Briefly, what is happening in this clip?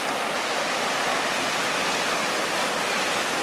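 Ocean surf breaking and washing in.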